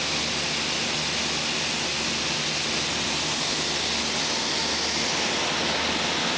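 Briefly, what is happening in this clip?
Cabin noise of a Beechcraft Duchess BE-76 in flight: its two four-cylinder piston engines and propellers running steadily, a loud, even drone and rush with a low hum underneath.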